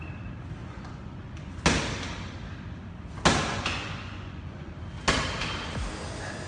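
Slam ball thrown hard against a wall three times, each hit a sharp thud with a short echo off the bare room, about one and a half to two seconds apart.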